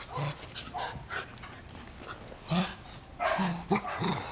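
Shetland sheepdog puppies and a dog play-fighting: a run of short growls and snarls, with paws and claws scuffling on a tile floor.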